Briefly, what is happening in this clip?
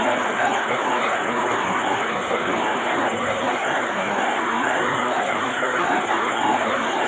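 River swollen with muddy floodwater after heavy rain, rushing fast over and around rocks as a steady, unbroken rush of water.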